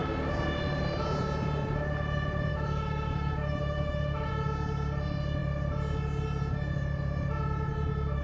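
Ambulance's two-tone siren wailing, alternating between a high and a low note, each held about three-quarters of a second, over a steady low rumble.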